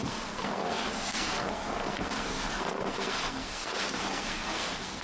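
Soft, irregular rustling and shuffling of clothing being handled and moved.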